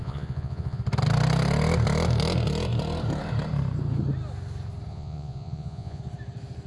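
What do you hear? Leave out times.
Side-by-side UTV engine revving hard in long bursts as it struggles to climb through deep snow, easing off between tries.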